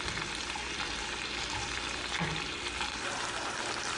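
Brussels sprouts, peppers and mushrooms sizzling steadily in a nonstick frying pan while being stirred with tongs, with a single clack of the tongs about two and a half seconds in.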